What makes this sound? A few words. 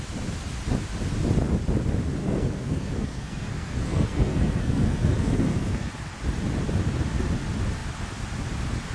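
wind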